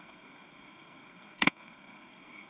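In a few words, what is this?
computer mouse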